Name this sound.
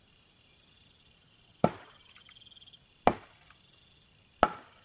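knock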